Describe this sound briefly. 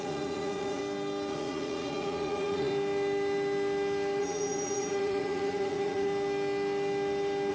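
CNC router spindle running at a steady high speed, a constant high-pitched whine with several tones, as its cutter carves a relief pattern into a wooden board.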